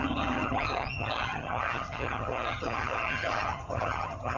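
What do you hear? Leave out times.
Guinea pigs vocalising, a long run of rapid soft pulsed chatter.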